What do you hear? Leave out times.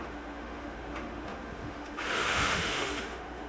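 Low steady hum and faint hiss from a 1965–66 GE C1530 hybrid tube clock radio being switched on and tuned, with a few sharp clicks from its knobs.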